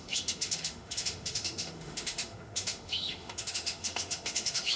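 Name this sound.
bird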